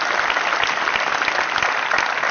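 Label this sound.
applause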